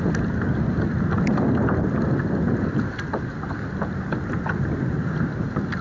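Wind buffeting the microphone and small waves lapping against a plastic fishing kayak's hull, with a few faint scattered clicks.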